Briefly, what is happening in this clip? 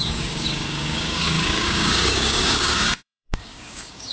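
Sparrows chirping in short high notes, while the noise of a passing vehicle swells louder over them.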